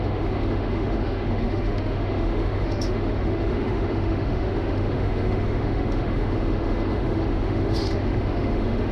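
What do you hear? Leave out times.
New Holland TR70 combine running under load at harvest: a steady engine and threshing drone with a thin high whine.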